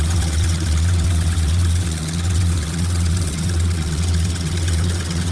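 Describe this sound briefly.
Two North American T-6 Texan trainers' Pratt & Whitney R-1340 nine-cylinder radial engines idling with a fast pulsing beat.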